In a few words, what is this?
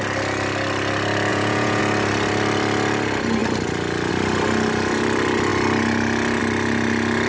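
boat engine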